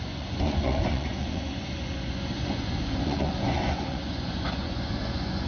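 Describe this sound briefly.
JCB backhoe loader's diesel engine running under load, its pitch rising and falling as the machine works, with several sharp clanks and thuds from the bucket and earth.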